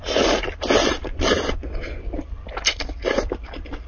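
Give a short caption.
Close-miked eating: noodles slurped from broth and chewed, with many short sharp clicks and scrapes of chopsticks against the glass bowl.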